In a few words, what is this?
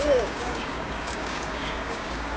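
outdoor ambience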